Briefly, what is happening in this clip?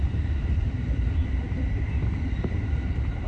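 Steady low rumble of an electric commuter train running, heard from inside the train.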